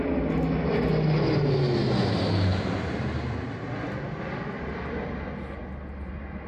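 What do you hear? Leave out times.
Airbus A400M's four turboprop engines with eight-bladed propellers passing low overhead.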